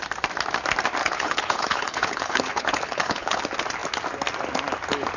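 A crowd applauding: many people clapping at once, starting suddenly and keeping up steadily, outdoors.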